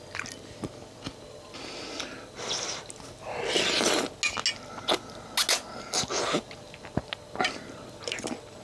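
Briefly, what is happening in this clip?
A person eating instant ramen noodle soup from a bowl held at the mouth.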